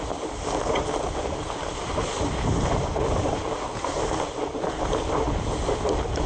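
Tall dry grass brushing and crackling against a Surly Moonlander fat bike and its rider as the fat tyres roll through an overgrown trail, with wind rumbling on the microphone.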